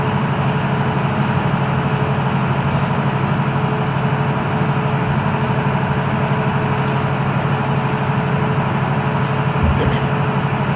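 A cricket chirping steadily in an even, rapid rhythm, over a constant low hum. There is a faint knock about nine and a half seconds in.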